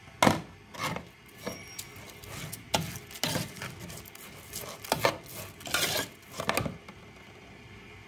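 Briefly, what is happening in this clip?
A metal spoon stirring cooked rice in an aluminium pot.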